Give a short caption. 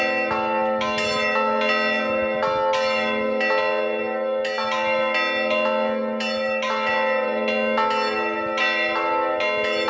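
Three swinging church bells in an open-frame bell tower ringing together in full peal, their strokes overlapping in a steady, unbroken clangour.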